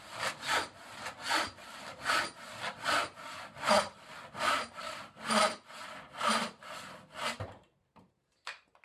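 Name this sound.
hand saw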